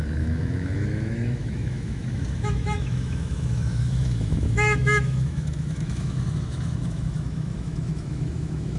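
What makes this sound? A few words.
motorcycle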